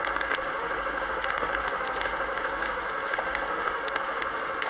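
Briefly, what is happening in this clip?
Motorcycle engine idling steadily while stopped in heavy rain, with many small ticks over a steady rain hiss.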